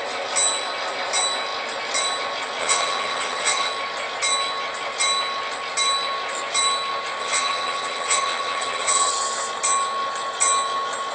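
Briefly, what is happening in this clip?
Model EMD SD40-3 locomotives running slowly on a model railroad.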